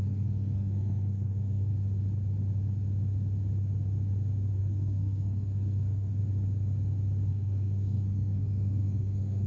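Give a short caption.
Airliner cabin noise during the climb after takeoff: the engines' steady low drone with a constant deep hum and rumble, unchanging throughout.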